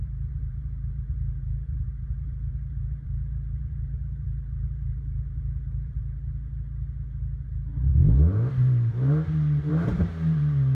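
1999 Mazda MX-5 Miata's 1.8-litre four-cylinder engine idling steadily, then revved once a little over halfway through: the pitch climbs quickly, holds briefly and falls back to idle over the last few seconds.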